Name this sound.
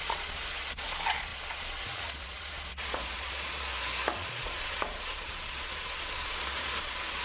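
frying pan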